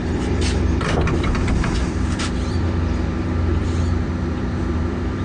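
Generator running inside a sound-insulated shed with a trash-can exhaust muffler, heard as a steady low hum from about 25 feet away with the gate shut, at roughly 56–60 dB on a meter.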